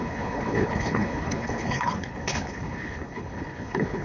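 A few sharp clicks and light metallic clinks from handling a steel tape measure against a wooden batten, the loudest click about two seconds in.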